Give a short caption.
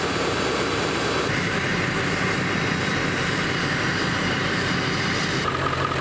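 Ford 7.3 L Powerstroke turbo-diesel in a 1997 F-350 pickup idling steadily.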